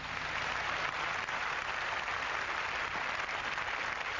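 Large audience applauding, the clapping building up over the first second and then holding steady.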